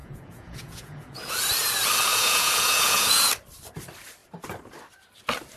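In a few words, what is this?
drill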